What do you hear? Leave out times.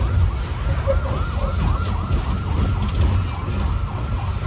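Freight train of coal hopper cars rolling past close by with a steady low rumble.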